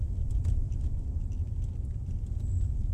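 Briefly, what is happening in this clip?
Car heard from inside the cabin while driving on a wet unpaved road: a steady low rumble of tyres and engine.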